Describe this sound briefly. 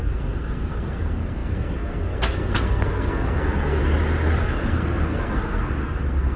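City street ambience with road traffic.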